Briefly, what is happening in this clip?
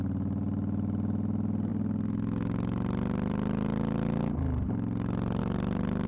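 Yamaha V Star 1300's V-twin engine exhaust, recorded close up while riding.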